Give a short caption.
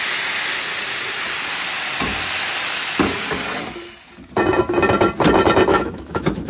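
Steaks sizzling in a hot cast-iron grill pan, a steady hiss.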